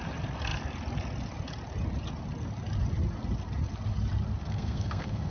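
Riding a bicycle along a concrete path: a low, uneven rumble of wind on the microphone and tyres rolling, with a few faint clicks.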